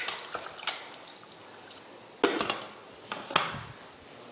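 A spatula stirring beef chunks in water inside an aluminium pressure cooker, with scattered wet scrapes and knocks against the pot. A sharper metallic knock comes near the end.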